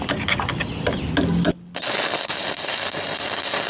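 Stick-welding arc from a 1/8-inch 7018 electrode, starting abruptly about halfway through and crackling steadily for about three seconds while a steel wear plate is tacked onto the boom. A few light clicks come before it.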